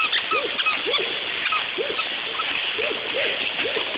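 A dog's plush squeaky chew toy, shaped like a furry goldfish, squeaking as the dog bites down on it: short squeaks that rise and fall in pitch, at an uneven rate of about two a second.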